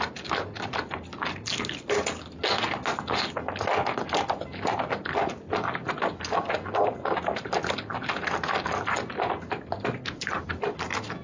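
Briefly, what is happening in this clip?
Close-up eating sounds of a spicy sauced seafood platter: a dense, rapid run of clicks and crackles as sauce-covered seafood is pulled apart and handled.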